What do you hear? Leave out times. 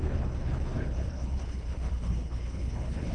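Wind buffeting the camera's microphone: a steady low rumble with a faint hiss above it.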